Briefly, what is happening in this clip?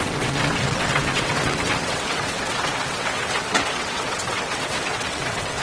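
Steady rain of a thunderstorm falling, with many sharp drops hitting nearby surfaces.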